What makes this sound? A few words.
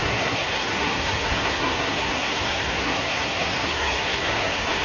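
train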